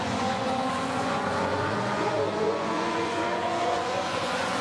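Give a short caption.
A pack of Legends race cars circling the oval, their Yamaha motorcycle engines running hard. Several engine notes overlap and glide up and down as the cars pass and come off the corners.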